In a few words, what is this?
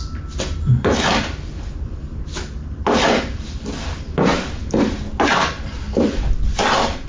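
cement mixing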